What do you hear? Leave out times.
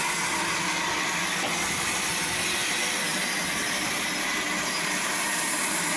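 LMS Ivatt Class 2 steam locomotive standing with steam hissing steadily from around its cylinders and motion.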